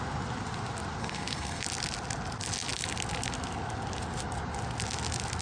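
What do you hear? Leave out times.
Fingers pressing and poking into a tub of thick, fluffy white slime, giving irregular small crackles and pops.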